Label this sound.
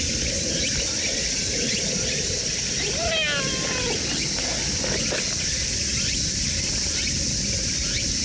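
cat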